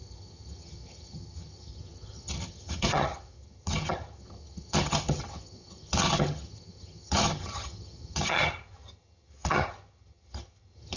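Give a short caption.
Chef's knife slicing an onion on a wooden cutting board.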